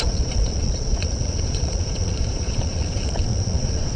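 Insects chirring in a steady high drone beside the pond, with a single sharp click about a fifth of a second in and a few faint ticks after it.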